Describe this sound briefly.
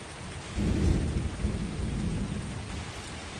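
Heavy rain falling steadily through a thunderstorm.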